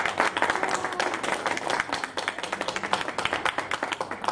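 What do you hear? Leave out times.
Audience applauding, many hands clapping together.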